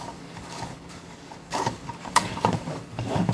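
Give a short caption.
Irregular sharp clicks and knocks of hard plastic parts being handled: the drive-wheel module and chassis of a robot vacuum being worked loose and lifted out. A faint steady hum runs underneath.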